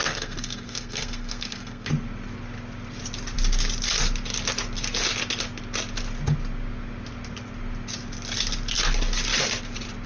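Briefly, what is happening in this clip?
Plastic trading-card pack wrappers being torn open and crinkled by hand, in a string of sharp, irregular crinkles and rips.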